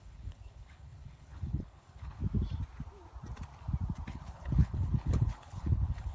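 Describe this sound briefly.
Wind buffeting a phone's microphone in uneven gusts, heard as irregular low rumbling thumps that come and go.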